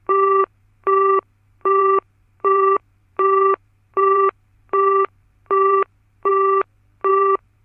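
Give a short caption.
British BT telephone engaged (busy) tone.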